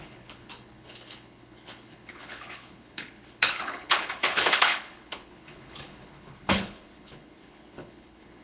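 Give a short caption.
Metal spoons scraping and clinking against a glass baking dish and mixing bowl as crumbly topping is scooped and dropped onto peaches.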